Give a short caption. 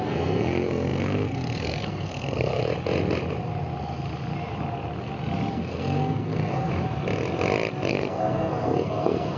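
Several racing ATV engines revving up and down as the quads accelerate and slow around the track.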